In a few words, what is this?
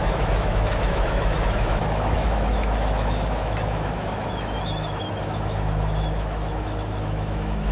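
engine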